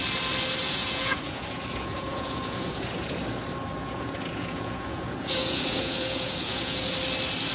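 Large circular sawmill head saw sawing hard maple with a loud hissing rip. About a second and a half in the blade leaves the cut and spins free with a steady whine. About five and a half seconds in it bites into the wood again.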